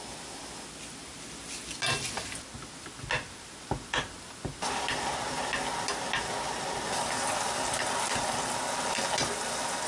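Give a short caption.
Chopsticks scraping beaten egg through a stainless-steel mesh sieve into a glass bowl.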